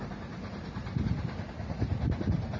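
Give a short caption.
Narrow-gauge diesel locomotive's engine running steadily in the yard, with gusts of wind buffeting the microphone several times.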